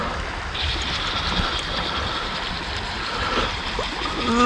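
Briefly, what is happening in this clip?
Steady rush of flowing river water.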